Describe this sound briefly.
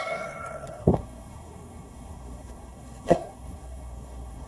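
Handling noise from paper-flower crafting: a few sharp knocks and taps as the glue tube and paper petals are handled on the table, over a steady hum.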